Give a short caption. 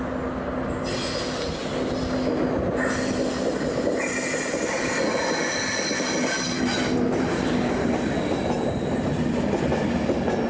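InterCity 225 train's Mk4 coaches rolling past close by on curved track.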